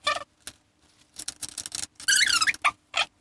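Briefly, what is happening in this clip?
A scraper scratching and squeaking as it smooths wet cement mix over a plastic DVD case, in short strokes with gaps between them.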